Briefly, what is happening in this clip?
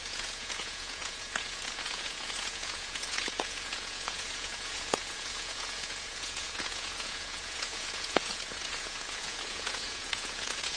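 Soft, steady rain: an even hiss of falling rain with scattered louder ticks of single drops.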